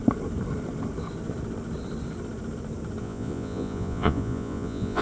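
Muffled low rumble of sea water slopping against a waterproof camera housing held at the surface, with a few sharp knocks of the housing being handled near the end.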